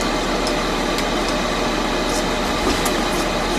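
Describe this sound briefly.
Steady room hum with a low mains-like tone, and a few faint snips of scissors cutting through the jersey-knit straps of a sports bra.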